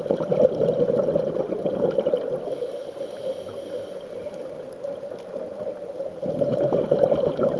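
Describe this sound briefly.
Scuba regulator exhaust heard underwater.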